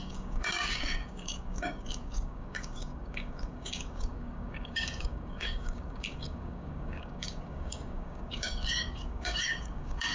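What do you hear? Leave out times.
Metal spoon and fork clinking and scraping on ceramic plates while scooping up fried rice, many short irregular clicks, mixed with chewing and other mouth sounds of eating.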